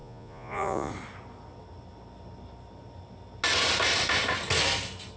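A man's short strained groan, falling in pitch, about half a second in. Near the end comes a loud clatter of several quick metal knocks lasting about a second: a loaded barbell being racked onto the bench uprights after the last rep of a bench-press set.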